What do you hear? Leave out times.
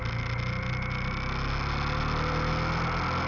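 Motorcycle engine heard from on board, over a steady rush of wind noise.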